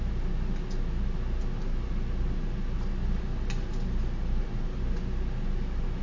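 A steady low mechanical hum, with a couple of light clicks of a fork or knife against a plate.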